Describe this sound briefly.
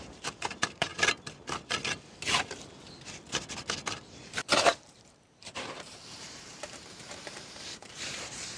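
Bricklaying by hand: fired clay bricks knocked into place and cement mortar scooped from a metal pan and spread by hand and trowel.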